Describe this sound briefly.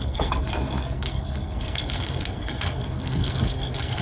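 Bulbs and wiring of an LED string-light strand clicking and rattling against each other as the tangled strand is handled and pulled out.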